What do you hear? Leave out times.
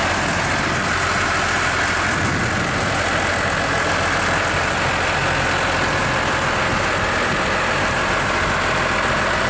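Six-cylinder, 411-cubic-inch diesel engine of a 2010 Case IH Maxxum 125 tractor running steadily at idle.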